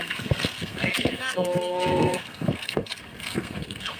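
Wind buffeting the microphone and choppy water around a small outrigger boat on a rough sea, with irregular knocks and slaps through it.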